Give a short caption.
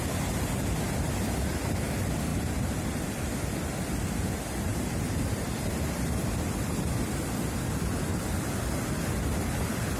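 Baltic Sea surf breaking and washing up a sandy beach: a steady, unbroken rush of water with a low rumble underneath, and wind gusting on the microphone.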